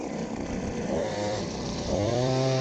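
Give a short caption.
Mountfield petrol blower-vac blowing at full throttle.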